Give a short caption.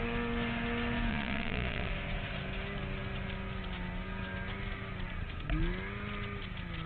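Polaris 600 RMK snowmobile's two-stroke twin engine running under changing throttle.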